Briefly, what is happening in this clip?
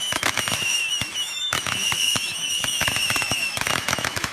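Fireworks and firecrackers going off in a rapid, irregular string of cracks and pops, with a steady high whistle running under them.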